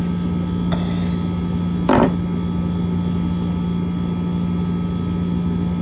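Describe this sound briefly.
A few small clicks and taps as a small sealed bearing is handled and pressed by thumb into the axle hole of a compound-bow cam.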